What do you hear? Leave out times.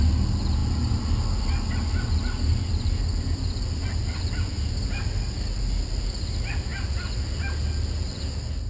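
Outdoor night ambience: a steady high insect trill over a low rumble.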